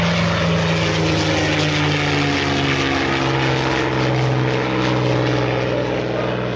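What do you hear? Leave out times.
Single-engine propeller warbird flying past.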